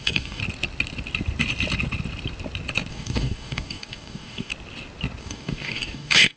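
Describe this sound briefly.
Heard underwater.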